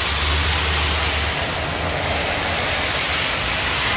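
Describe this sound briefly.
Steady hiss of traffic on a wet, slushy road, with a low rumble underneath and slow swells as vehicles pass.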